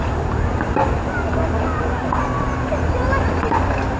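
Tennis ball being hit with rackets during a rally on an outdoor hard court: a sharp pop about a second in and another near the end, with a softer hit or bounce in between.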